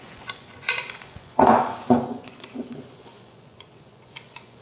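Metal clicks and knocks of a router plane's cutter being slid into its square post and the plane being handled, as the fit of the cutter is checked. There is a sharp click about a second in and a louder knock just after, followed by a few faint ticks.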